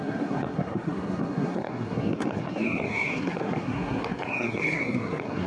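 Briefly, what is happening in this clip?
Distant fireworks popping and crackling across the city, many scattered sharp bangs over a steady urban hum.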